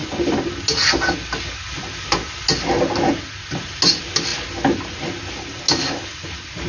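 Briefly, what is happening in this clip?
Pak choi being stir-fried in a wok: a spatula scrapes and knocks against the pan in irregular clicks and scrapes, over a soft, steady sizzle of frying.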